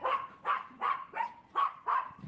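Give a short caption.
Small dogs, Yorkshire terriers among them, barking: a few scattered barks.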